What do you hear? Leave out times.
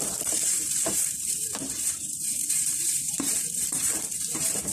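Yellow noodles stir-frying in a wok with a wooden spatula.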